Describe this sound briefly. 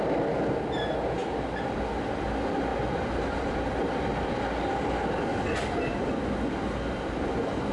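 A Rinkai Line 70-000 series electric train running at speed, heard from inside the passenger car. The wheels on the rails make a steady rumble.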